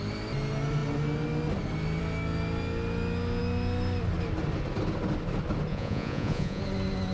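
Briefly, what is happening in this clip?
A 2019 Subaru WRX STI rallycross Supercar's turbocharged 2.0-litre flat-four, heard from inside the cockpit under racing load.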